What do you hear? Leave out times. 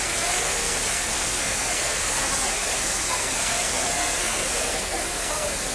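Heavy monsoon rain pouring down, a loud, steady hiss.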